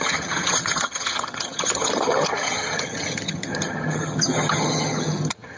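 Plastic card packaging crinkling and rustling as it is worked open by hand, with scattered small clicks and snaps; it stops abruptly near the end.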